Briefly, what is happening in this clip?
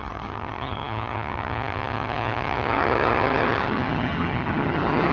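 Engine noise of something passing by.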